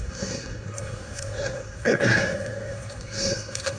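A man breathing hard through his nose, with a short grunt of effort about two seconds in as he lifts a landing net holding a heavy trout out of the water.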